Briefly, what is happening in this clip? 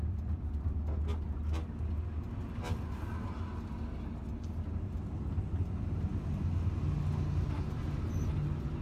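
Cabin drone of an intercity bus under way at highway speed.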